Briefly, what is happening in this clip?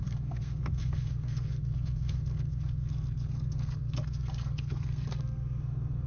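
A vehicle engine idling steadily, a low even hum, with scattered clicks, knocks and plastic rattles as a cooler is opened and a plastic bottle is handled.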